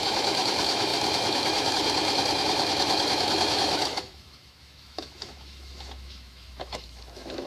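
Domestic sewing machine running steadily as it stitches a narrow hem along a curved fabric edge, then stopping abruptly about three and a half seconds in. A few faint clicks and rustles follow.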